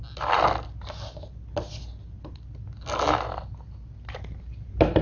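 Adhesive tape runner drawn across cardstock in a few short scratchy strokes, the loudest about half a second and two and a half seconds in, laying adhesive to mount a paper panel.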